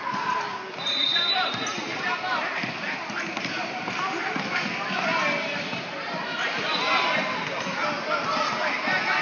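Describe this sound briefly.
A basketball bouncing on a hardwood gym floor as it is dribbled up the court, amid many overlapping voices of spectators and players in the gym.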